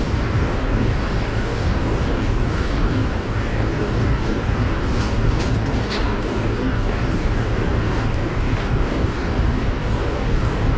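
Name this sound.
room tone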